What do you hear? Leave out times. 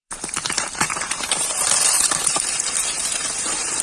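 Egg frying in oil in a pan, sizzling with scattered sharp crackles and pops.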